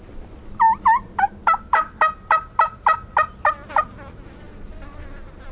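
A run of about a dozen turkey yelps, roughly three a second, each note dropping in pitch. A fainter, wavering call follows about a second later.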